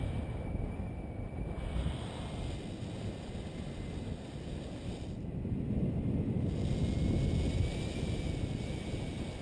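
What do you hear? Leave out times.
Airflow buffeting the microphone of a camera on a paraglider in flight, a loud low rumble of wind noise that swells and eases in gusts.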